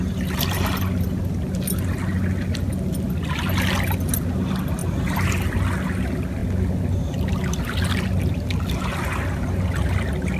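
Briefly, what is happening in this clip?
Small waves lapping and splashing at the water's edge in irregular bursts, over a steady low hum.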